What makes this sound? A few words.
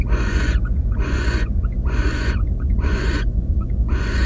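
barn owl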